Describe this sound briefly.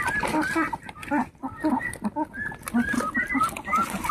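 Chickens clucking.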